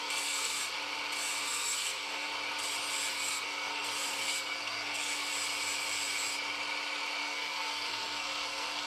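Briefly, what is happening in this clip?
Small handheld rotary tool running steadily at high speed, its bit grinding a small part in short scratchy passes that come and go.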